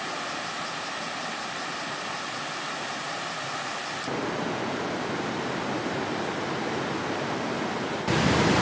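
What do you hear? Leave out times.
Waterfalls.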